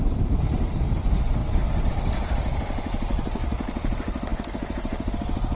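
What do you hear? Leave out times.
Motorcycle engine running under way, with wind rumbling on the microphone.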